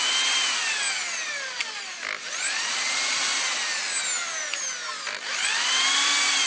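Cordless drill spinning an engine valve against its seat to lap it in with grinding paste. The drill stops and starts again twice, about every three seconds, reversing direction. Its motor whine rises as it speeds up and falls as it slows, over the rough scraping of the valve on the seat.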